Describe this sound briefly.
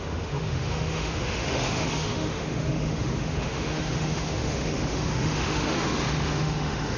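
Steady rush of the fast-flowing Rhine river, with wind buffeting the microphone.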